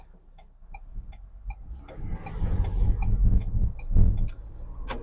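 Ford Bronco's turn-signal indicator ticking evenly, about two to three ticks a second. From about two seconds in, the engine and road rumble build as the SUV pulls away and speeds up.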